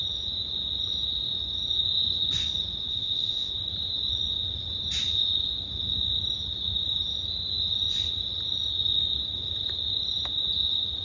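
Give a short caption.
Crickets trilling in a steady, high-pitched chorus.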